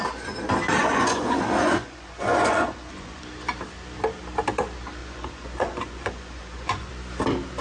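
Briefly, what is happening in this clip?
Hand scraping and rubbing strokes on a workpiece, in irregular clusters separated by pauses, over a steady low background hum.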